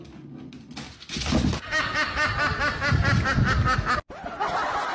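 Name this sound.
duck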